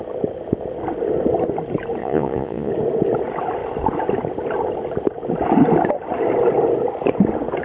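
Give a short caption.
Muffled underwater water noise picked up through an underwater camera's housing: continuous sloshing and gurgling that swells and fades, with a few sharp knocks now and then.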